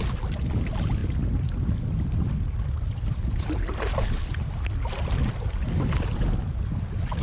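Wind buffeting the microphone in a steady low rumble, with irregular splashes and drips of sea water at the sides of a moving sea kayak.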